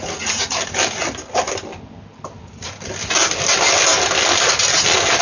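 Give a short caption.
Inflated latex modelling balloons squeaking and rubbing against each other as they are twisted and woven together by hand.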